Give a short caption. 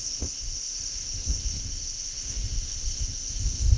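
Large brown cicadas shrilling in one steady, unbroken high-pitched chorus.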